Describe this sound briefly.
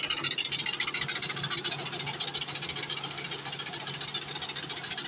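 Claas tracked combine harvester running while it cuts a standing crop: a steady engine hum under the dense clatter and rattle of the header, tracks and threshing gear.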